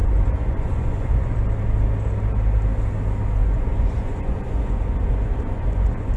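A car cruising at steady speed, heard from inside the cabin: an even low rumble of engine and tyre noise on concrete pavement.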